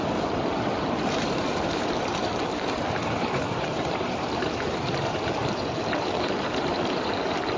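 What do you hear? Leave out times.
Steady rush of a fast-flowing river.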